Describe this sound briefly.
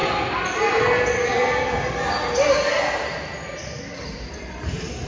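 Basketball bouncing on a hardwood gym floor during play, with spectators' and players' voices calling out throughout in the echo of a large hall.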